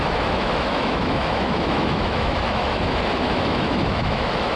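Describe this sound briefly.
Wind rushing and buffeting on the microphone: a steady rushing noise with uneven low gusts.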